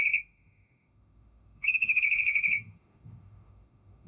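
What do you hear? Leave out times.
Yellow-vented bulbul singing.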